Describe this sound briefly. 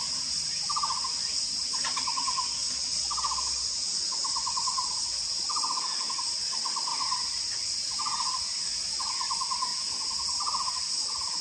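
Taiwan barbet calling.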